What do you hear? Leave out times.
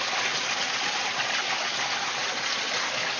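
Pond water running steadily through a DIY pond filter made from a 50-gallon aquarium tank, trickling and splashing into its filter-sock chambers.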